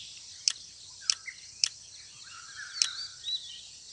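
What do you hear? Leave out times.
Wild birds calling with short chirps and hooked whistles over a steady high insect hiss. A few sharp clicks fall at irregular intervals.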